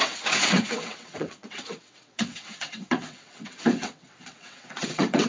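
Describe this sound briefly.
A puppy playing with a cardboard mailing tube and torn brown packing paper on a hardwood floor: irregular rustling and crinkling of paper with knocks and scrapes of the tube.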